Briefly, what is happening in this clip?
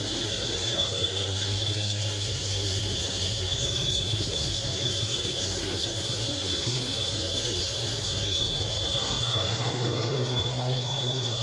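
F/A-18 jet engine noise heard from inside the closed cockpit: a steady, even rumble under a constant high-pitched whine.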